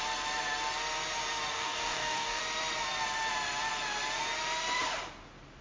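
Chainsaw running at steady high speed while cutting into a maple tree, then cutting off abruptly about four and a half seconds in.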